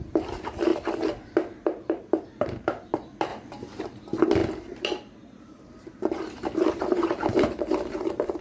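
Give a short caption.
A spatula scraping and stirring coarse roasted whole wheat flour around a stainless steel bowl, in quick runs of rhythmic strokes broken by short pauses.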